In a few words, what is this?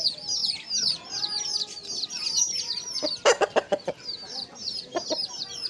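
rooster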